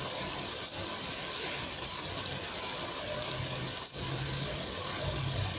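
Pot of chopped sweet potato leaves (matembele) boiling in the water they have given off, a steady hiss, with two short clicks, about half a second in and again about three and a half seconds in.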